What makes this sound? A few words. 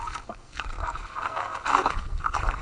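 water splashing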